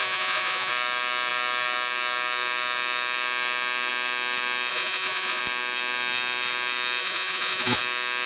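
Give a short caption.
AC TIG welding arc on thick aluminium, from a PrimeWeld 325: a steady electric buzz with many even tones.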